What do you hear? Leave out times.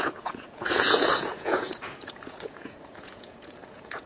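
Close-miked biting and chewing of a braised pig's trotter.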